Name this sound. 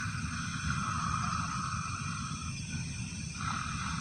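human breathing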